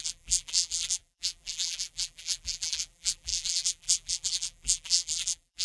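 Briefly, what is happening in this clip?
Felt-tip marker scribbling on a whiteboard in quick, scratchy strokes.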